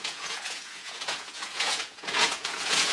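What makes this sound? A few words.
shopping bag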